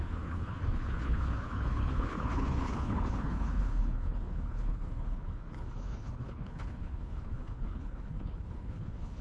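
A car passing on the street beside the sidewalk, its tyre and engine noise swelling and then dropping in pitch as it goes by, about two and a half to three and a half seconds in, over a steady low rumble of street noise.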